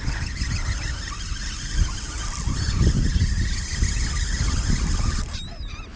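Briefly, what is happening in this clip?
Wind buffeting the microphone with a gusting low rumble.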